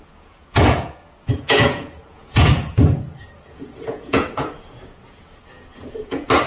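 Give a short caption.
A white plastic waterproof socket cover being fitted by a gloved hand onto a tiled wall: a string of sharp plastic clicks and knocks.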